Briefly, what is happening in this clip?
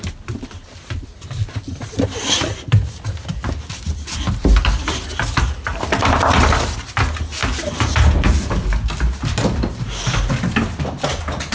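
A large dog moving about and greeting people.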